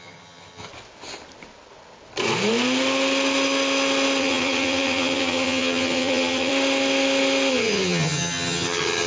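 A 1.5 HP Shop-Vac wet/dry vacuum motor switched on about two seconds in, spinning up fast to a steady whirr with a rush of air, then switched off near eight seconds and winding down, its pitch falling. The whirring is the fault being chased, along with the motor running hot and smoking a little.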